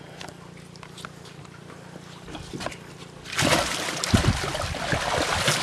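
Mesh fish keep net hauled up out of the water: water suddenly pours and splashes off the net from about three and a half seconds in, with a few low thumps soon after.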